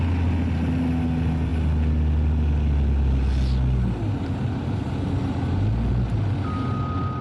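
Heavy diesel engine of a Caterpillar wheel loader running loudly as it lifts its bucket and dumps sand into a dump truck; its note shifts about three and a half seconds in. A short steady beep sounds near the end.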